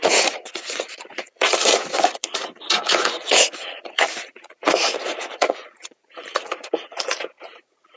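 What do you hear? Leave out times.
Clothes and other items rustling and scraping as a suitcase is packed by hand, in irregular bursts with a few short, sharper crackles.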